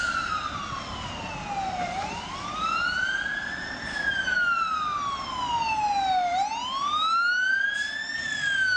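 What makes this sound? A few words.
siren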